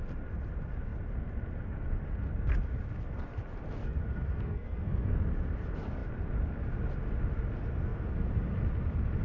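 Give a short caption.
Steady low rumble of vehicle and road noise outdoors, with a few faint clicks.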